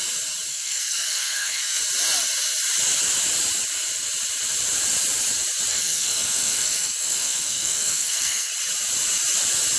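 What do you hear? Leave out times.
Air plasma cutter hissing steadily as it cuts through the inner CV joint of a drive shaft.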